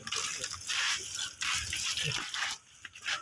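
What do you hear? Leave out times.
Water poured from a plastic dipper splashing onto the ground and leaves, in a few separate surges with small knocks and rustles between.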